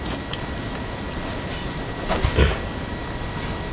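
Two-week-old Brittany puppies nursing and squirming against their mother, with faint scattered small clicks. A brief, louder muffled bump comes about halfway through.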